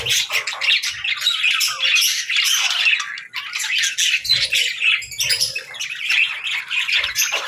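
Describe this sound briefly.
A flock of budgerigars chattering and chirping: a dense, continuous run of quick high-pitched warbles and squawks that thins out briefly a few times.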